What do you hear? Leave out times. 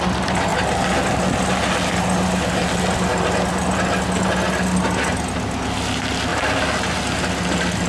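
2011 Chevrolet Silverado 2500HD's 6.0-litre gas V8 idling steadily.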